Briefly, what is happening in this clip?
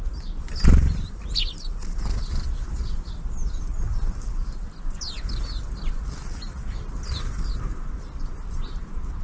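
Small birds at a feeder giving many short, high chirps and calls.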